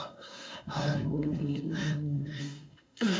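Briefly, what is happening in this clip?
A person breathing hard after eating very spicy volcano noodles: sharp rushes of breath in and out through the mouth.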